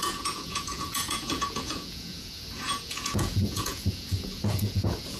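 Light metal clicks and clunks as a shifter is fitted by hand onto a Tremec TKO 600 transmission's shift mechanism. About halfway through, a run of louder, deeper knocks follows.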